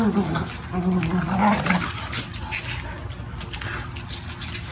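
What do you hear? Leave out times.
A small dog vocalizing in play.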